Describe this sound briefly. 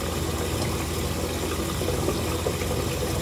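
Steady water flow and low pump hum from a marine aquarium's circulation and filtration, running without change.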